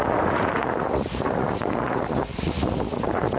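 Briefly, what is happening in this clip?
Wind buffeting the microphone in loud, uneven gusts, over small lake waves washing in the shallows.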